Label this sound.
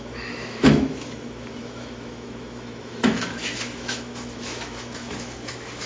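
metal clanking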